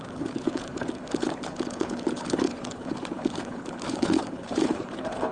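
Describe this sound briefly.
School van engine running at low speed, heard from inside the cabin, with a steady low hum and frequent irregular rattles and knocks as the van rolls slowly over rough ground.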